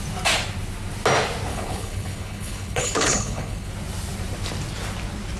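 A kitchen knife chopping and clanking on a cutting board and against metal: a few separate sharp hits, the loudest about a second in, and a quick double clank near the middle with a brief metallic ring, over a steady low hum.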